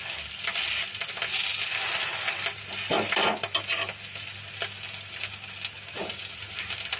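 Puff pastry patty sizzling as it heats in a frying pan on a medium flame, with a metal spoon scraping and tapping against the pan; a louder scrape comes about three seconds in.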